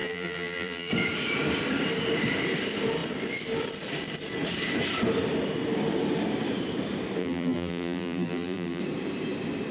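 R142 subway train running through the tunnel and into a station, with a steady wheel-and-track rumble. High-pitched wheel squeal is heard for the first five seconds or so, then fades as the train slows along the platform.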